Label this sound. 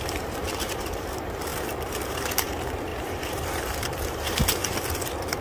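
ambience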